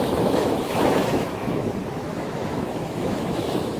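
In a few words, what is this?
ocean waves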